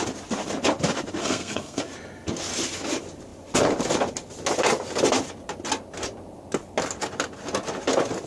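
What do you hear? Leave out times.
A thin sheet-metal stovepipe being handled, scraping and knocking against itself and the tarp under it, with crinkling of the tarp, in irregular scrapes and knocks.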